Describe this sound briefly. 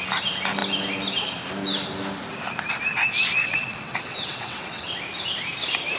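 Wild songbirds singing.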